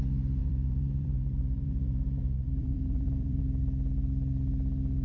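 Marine diesel engine running steadily at constant speed, heard loud from close by, with a slight step up in pitch about two and a half seconds in.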